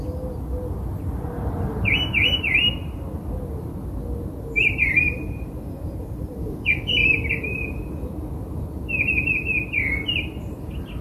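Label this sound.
bird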